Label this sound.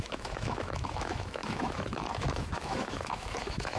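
horse hooves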